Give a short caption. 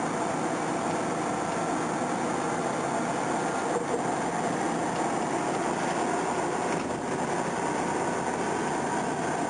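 Electric drive motor of an 84-volt converted 1971 VW Beetle whining under heavy load, about 160 amps, with road noise in the cabin.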